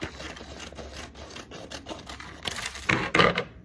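Scissors cutting through a printed transfer sheet: small crisp snips and clicks, with the paper crinkling and rustling louder about three seconds in as the last edge comes off.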